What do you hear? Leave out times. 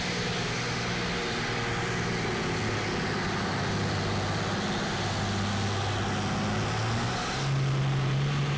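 Diesel engine of a blue Ford pulling tractor running flat out under full load as it drags a weight-transfer sled.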